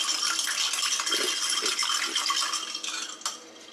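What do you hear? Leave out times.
Metal spoon stirring a mixed drink in a drinking glass.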